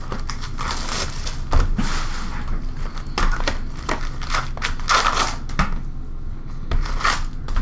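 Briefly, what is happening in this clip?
Hockey card packs being torn open, their wrappers crinkling and rustling in irregular bursts as the cardboard box and packs are handled.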